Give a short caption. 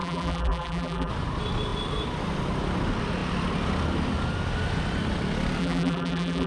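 Aprilia SR150 scooter's single-cylinder engine running under way, its pitch rising and falling in slow swells as the rider speeds up and eases off, over a steady rumble of road and traffic noise.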